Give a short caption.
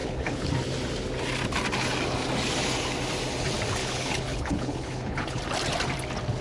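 Outboard motor running steadily in the background while a drift net is hauled aboard a boat and shaken out, with scattered splashes, knocks and rattles of net and fish against the hull.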